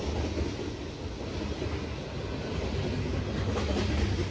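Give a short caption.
Loaded CSX coal cars of a freight train rolling past close by.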